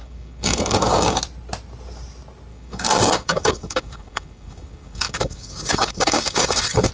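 Clear plastic shrink-wrap being torn and pulled off a cardboard box, crinkling in three bursts, with a sharp snap about six seconds in.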